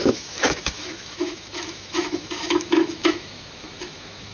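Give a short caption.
Spanner working the union nut of a steel brake pipe at a corroded master cylinder: irregular light metal clicks and clinks with short rubbing and creaking sounds, as the rear brake line is undone.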